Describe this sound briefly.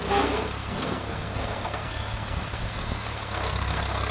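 Tractor-loader-backhoe engine running steadily under load as the front loader bucket pushes and grades dirt.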